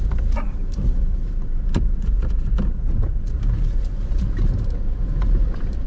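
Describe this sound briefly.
A vehicle driving over a rough track: a steady low rumble of engine and tyres, with frequent irregular rattles and knocks.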